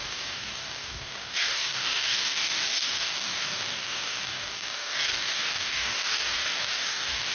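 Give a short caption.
Bone-in veal rib chops sizzling hard in hot oil on a saj griddle. The sizzle starts suddenly and steps up several times as more chops go down, with a few sharp spitting pops.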